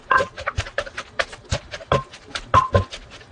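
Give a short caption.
Wooden pestle pounding shredded green papaya salad in a clay mortar.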